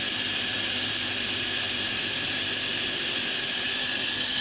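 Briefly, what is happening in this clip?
Wadkin PK circular saw bench running free with no cut being made: a steady high-pitched whine and hiss of the spinning blade and motor.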